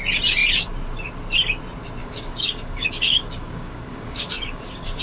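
Small birds chirping in short, repeated clusters, heard through a home security camera's microphone over a faint background hum.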